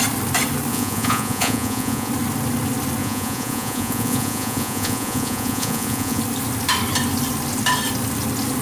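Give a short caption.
Chopped onion and garlic sizzling as they fry in a large aluminium pan, stirred with a metal ladle that scrapes and clicks against the pan again and again.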